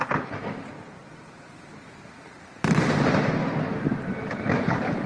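Aerial firework shells bursting: two quick bangs at the start, a much louder boom about three seconds in with a long fading tail, then two more bangs near the end.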